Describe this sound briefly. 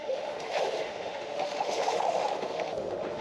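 Water splashing and slapping against a small skiff's hull as a hooked striped bass is reeled in to the boat and grabbed.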